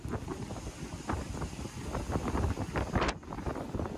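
Wind buffeting a phone microphone on the open top deck of a moving bus: an irregular, gusty rumble with the strongest blast about three seconds in.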